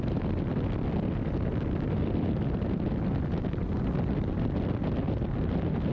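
Steady wind rushing over the camera microphone during a tandem parachute descent under an open canopy.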